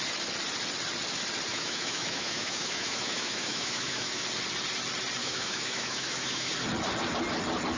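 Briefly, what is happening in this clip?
Truck engine running, heard from inside the cab while driving.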